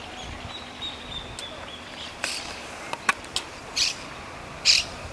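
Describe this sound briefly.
Open-air background with scattered short, high bird chirps.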